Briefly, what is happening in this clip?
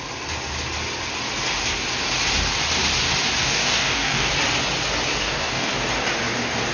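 Vintage tin-plate electric toy trains running on metal track.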